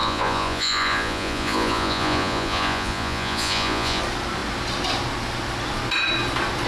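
Tableware clinking several times, sharp ringing knocks of dishes and bowls, with the loudest about five and a half seconds in, over a steady low hum of restaurant ambience.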